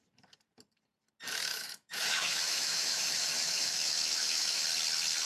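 Milwaukee cordless power tool's motor running, turning a T40 Torx bit counterclockwise to back out a screw: a short burst about one and a half seconds in, then a steady run with a low hum under a bright whir.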